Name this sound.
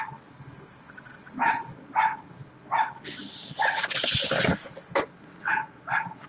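dog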